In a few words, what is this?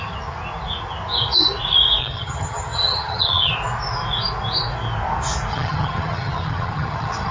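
songbird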